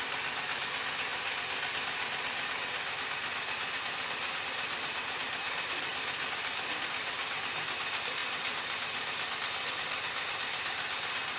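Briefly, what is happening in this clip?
High-speed wire harness braiding machine running, its bobbin carriers circling: a loud, steady mechanical noise with several whining tones in it.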